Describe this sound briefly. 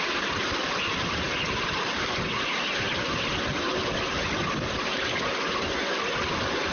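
Ride-on miniature Intercity 125 train running steadily along its track, heard from aboard: a constant rumble of wheels on rail and running gear, with wind on the microphone.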